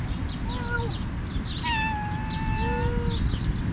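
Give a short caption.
Cats meowing.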